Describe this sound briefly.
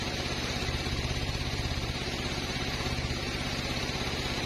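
Log band sawmill running steadily while sawing through a teak log, an even, unbroken machine hum throughout.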